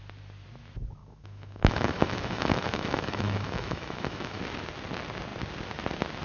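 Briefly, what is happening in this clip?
Surface noise of an old film's optical soundtrack: a low hum.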